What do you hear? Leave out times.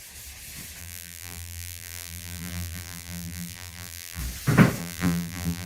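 An eraser rubbing across a whiteboard, wiping off marker writing: a steady scrubbing hiss.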